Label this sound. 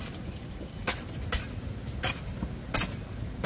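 hoe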